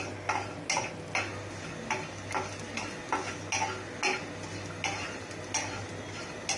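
Black utensil tapping and scraping against a non-stick kadai as coconut strips are stirred while roasting: sharp taps about twice a second.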